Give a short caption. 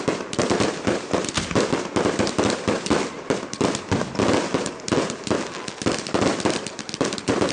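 Fireworks barrage firing.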